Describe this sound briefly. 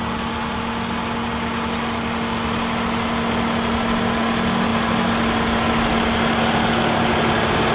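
Large John Deere tractor engines running under load while pulling reversible ploughs.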